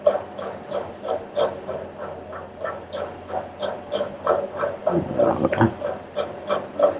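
Computer keyboard typing: quick, uneven key clicks a few per second, with a short murmur about five and a half seconds in.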